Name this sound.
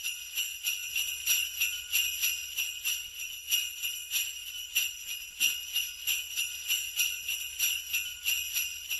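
sleigh bells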